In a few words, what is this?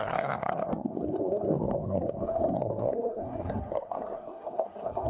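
underwater water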